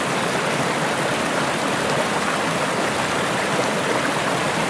La Côte-de-Gaspé Regional County Municipality, QC, Canada - Steam with bubble at the Forillon park
Steam with bubble at the Forillon park
REC: Zoom H4N